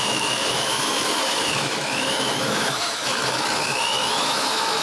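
Corded electric drill running steadily as it bores a hole through a wooden board for a dowel. Its motor whine drops in pitch twice as the bit bites in under load, and climbs back each time.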